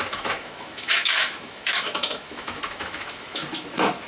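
Typing on a laptop keyboard: irregular bursts of quick key clicks, the busiest burst a little over a second in.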